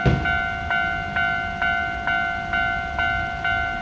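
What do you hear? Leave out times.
Japanese level-crossing warning bell ringing its steady, rapid kan-kan.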